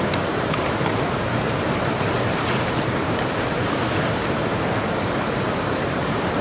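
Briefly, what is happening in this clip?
Steady rush of flowing river water.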